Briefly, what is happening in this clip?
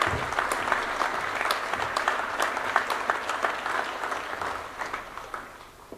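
A large audience applauding steadily.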